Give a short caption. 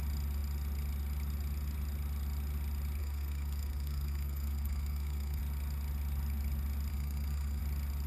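Race car's engine idling steadily, heard from inside the car, with an even low hum and no revs.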